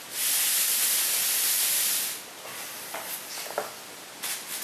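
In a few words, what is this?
hiss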